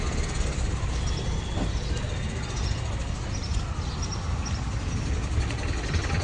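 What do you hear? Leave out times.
Steady low engine rumble of motor vehicles amid general street noise.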